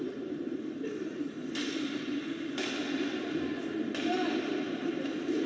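Ice hockey play in an indoor rink: three sharp knocks of sticks and puck against the ice and boards, roughly a second apart, over a steady murmur of spectators' voices.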